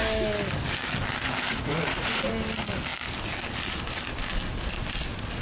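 A few short hums or murmured voice sounds, with a run of sharp crackling clicks over the first three seconds, then quieter outdoor background.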